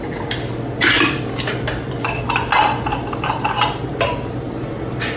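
Tin cans, a metal utensil and a cooking pot being handled at the stove: a series of sharp metallic clinks and scrapes, some with a short ring, over a low steady hum.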